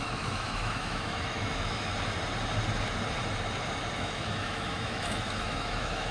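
Hot air rework station blowing at maximum air flow: a steady, even hiss of air.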